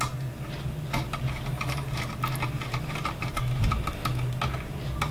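Scattered light clicks and taps from a thin wire being handled and pushed into a plastic screw terminal block, a few separate ticks at uneven intervals over a steady low hum.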